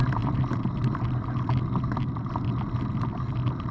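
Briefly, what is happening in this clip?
Mountain bike rolling over a gravel dirt track, heard through a camera mounted on the bike: a steady rumble of tyres and frame.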